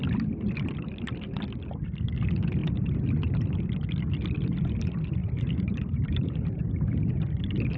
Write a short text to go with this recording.
A mono recording with a single piezo hydrophone in a torrent of rushing water after heavy rain. This is typical of the warped audio image from piezo elements unless they are bonded to a much larger resonator. The recorder was a Mix Pre 3.